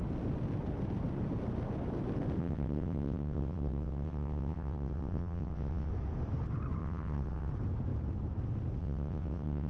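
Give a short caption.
Hyundai i30 N driving at speed, heard from a camera mounted beside its front wheel: steady wind buffeting on the microphone mixed with tyre and road rumble.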